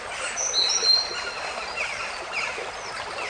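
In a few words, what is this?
birds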